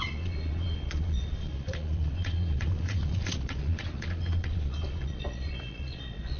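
Scattered light clicks and scrapes from a small metal blade worked by hand against a coconut sprout. Several steady high ringing tones and a low rumble run underneath.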